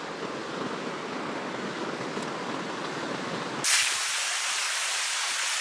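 Stream water rushing over rocks as a steady noise. About four seconds in it changes suddenly to a brighter, hissier rush.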